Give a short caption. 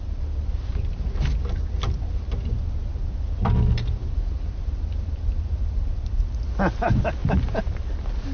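Knocks on an aluminum boat's deck as an angler moves about.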